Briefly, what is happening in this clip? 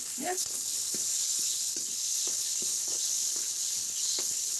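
Sliced onions with garlic, ginger and spice paste frying in oil in a metal kadai, sizzling steadily.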